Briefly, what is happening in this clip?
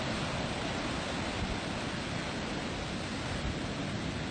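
Ocean surf washing onto the shore as a steady rushing noise that swells and eases now and then.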